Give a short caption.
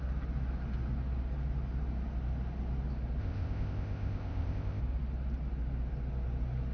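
Steady low rumble of passing freeway traffic.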